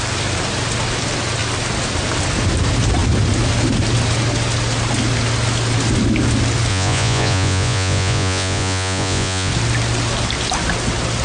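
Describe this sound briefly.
Steady rushing hiss like heavy rain over a deep low rumble.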